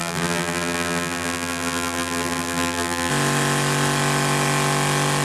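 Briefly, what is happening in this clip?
Chevrolet Corvette C7.R's 5.5-litre V8 heard onboard at full throttle, pulling up through the gears: the engine note rises steadily in each gear.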